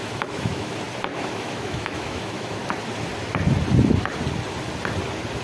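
Soil and stones scraped and shifted by hand, in rough bursts, loudest about three and a half seconds in. Throughout, a short sharp tick repeats about every three-quarters of a second.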